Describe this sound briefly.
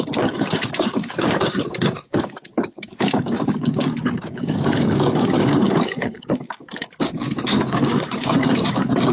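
Hard plastic wheels of a toddler's push-along ride-on car rolling and rattling over paving slabs and a concrete path, with a couple of brief pauses.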